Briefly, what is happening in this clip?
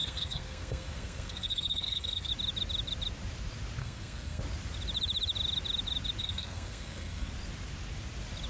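Crickets chirping.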